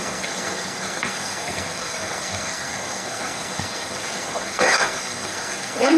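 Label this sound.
stirring spoon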